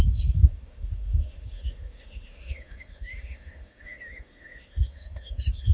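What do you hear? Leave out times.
Mixed songbird chirps and trills, with short runs of repeated high notes, over irregular low rumbles on the microphone.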